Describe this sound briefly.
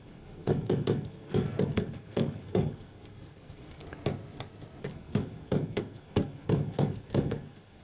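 Pen stylus tapping and clicking against the glass of a touchscreen display as words are handwritten: a string of sharp, irregular taps in quick clusters, with short pauses between them.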